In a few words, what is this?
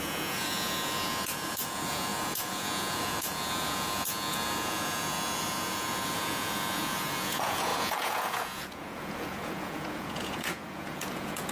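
electric trimmer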